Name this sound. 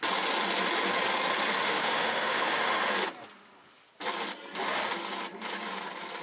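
sewing machine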